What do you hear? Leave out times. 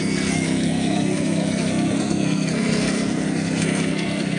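A small engine running steadily at a constant speed, a low, even hum with no change in pitch.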